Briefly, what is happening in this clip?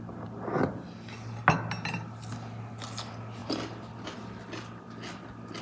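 Crisp home-pickled cucumber being bitten and chewed.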